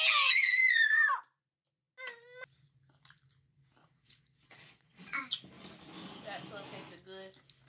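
A child's loud, high-pitched wordless voice wavers for about a second and a half and cuts off. After a brief second call, quieter eating and utensil noises run over a steady low hum.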